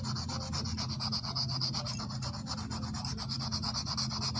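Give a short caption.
Brass wire of a handmade eel hook rubbed in quick back-and-forth strokes against sandpaper wrapped around a stick, sanding its barb sharp.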